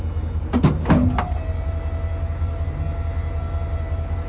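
Pickup truck engine running with a steady low rumble while the fifth-wheel trailer's pin-box funnel guides the Andersen hitch ball into its mounting point. About a second in there are a few sharp metal clunks as the hitch seats, and after them a faint steady tone.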